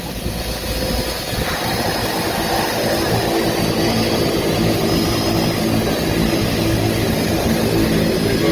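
Seaplane turboprop engine running at low power on the water just after landing, its propeller turning slowly. It makes a steady engine drone with an even low hum that settles in about two seconds in.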